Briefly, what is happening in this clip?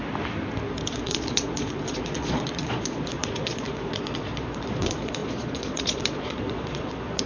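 A kitten playing on a bedsheet.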